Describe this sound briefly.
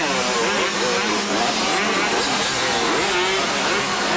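Motocross bike engines, including a Kawasaki KX250 two-stroke, revving up and down, the pitch rising and falling as the riders accelerate, jump and corner around the dirt track.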